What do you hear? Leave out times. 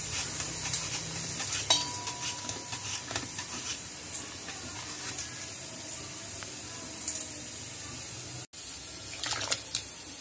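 Potatoes being sliced on the slicing blade of a steel box grater: irregular scraping strokes over a steady background hiss.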